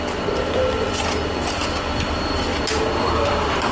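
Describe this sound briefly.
Metal spatula and wooden spoon knocking against each other and the baking tray while pressing a millet and date mixture into it. A few sharp clicks.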